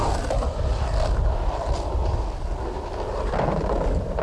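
Skateboard wheels rolling over rough asphalt with a steady low rumble. Near the end there are two sharp clacks as the board rides up onto a wooden wall ramp.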